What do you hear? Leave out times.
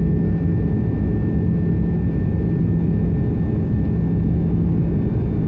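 Steady jet airliner cabin drone inside an Airbus A330-200 with GE CF6-80E1A3 engines running, a deep even rush with a few constant hum tones and no change in pitch or level.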